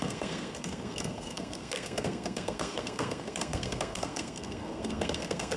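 Typing on a computer keyboard: a quick, irregular run of keystroke clicks as a line of code is entered.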